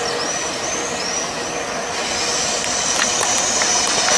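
SNCF BB 26000 electric locomotive approaching on a curve, its wheels squealing in short high rising-and-falling whines that merge into a steady high squeal about halfway through, with a few sharp clicks and the sound growing louder near the end.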